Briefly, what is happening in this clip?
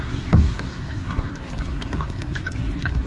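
Rain falling on pond water and a kayak: a steady hiss with many scattered sharp drop ticks.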